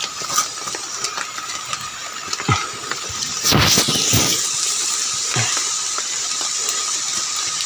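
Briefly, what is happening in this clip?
Rustling of leaf litter and scattered small clicks and snaps as wild mushrooms are picked by hand from the forest floor.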